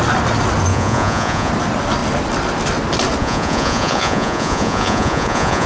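Street ambience: a steady background hum with a few short sharp ticks or taps, several of them about a second apart.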